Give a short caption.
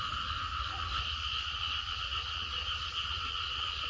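A dense chorus of frogs calling without a break, heard as a steady high buzzing trill.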